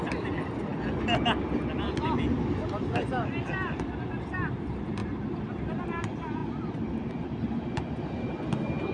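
Outdoor street ambience with a steady low traffic rumble and scattered voices. From about five seconds in, a basketball bounces on the concrete court, roughly once a second.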